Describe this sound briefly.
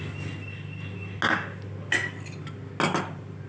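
Stainless-steel bowls, plates and a spoon being handled and set down on a table.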